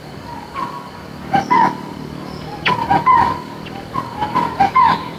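Short, clear whistled bird calls, given a few notes at a time about once a second and louder in the second half. They come from a caged decoy songbird (nok dok taeng) and a wild bird at a cage trap.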